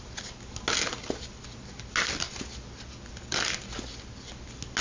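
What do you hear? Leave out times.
A tarot deck being shuffled by hand.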